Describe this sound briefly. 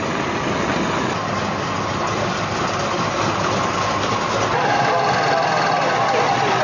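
Old cars and hot rods driving slowly past with their engines running, amid crowd voices. The sound changes abruptly a few times as one car gives way to the next.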